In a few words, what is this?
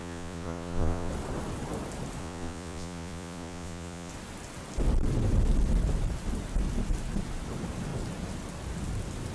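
thunderstorm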